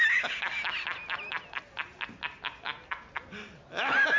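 A man laughing hard: a long high-pitched shriek, then a fast run of short 'ha' bursts about five a second, a second shriek about three and a half seconds in, then more bursts.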